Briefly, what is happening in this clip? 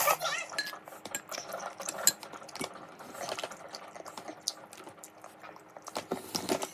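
Slurping and chewing Neoguri spicy noodles, with a metal fork and spoon clicking and clinking against a glass bowl.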